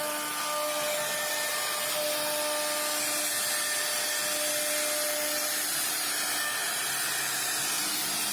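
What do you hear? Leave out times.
CNC wood router running and cutting wood: a steady loud rushing noise from the spindle.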